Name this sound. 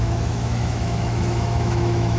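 diesel engine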